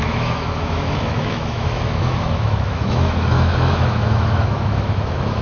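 ATV (quad bike) engine running steadily, heard from a distance, getting a little louder partway through.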